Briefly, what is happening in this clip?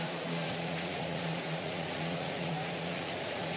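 Motorboat engine running at a steady speed, a constant hum under an even rushing noise of wind and water.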